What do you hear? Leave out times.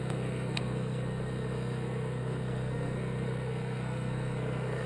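Portable generator engine running steadily at a constant speed, with scattered metallic clicks and taps of hand tools against the windmill head.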